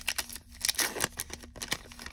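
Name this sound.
card pack wrapper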